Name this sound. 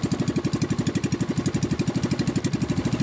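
boat engine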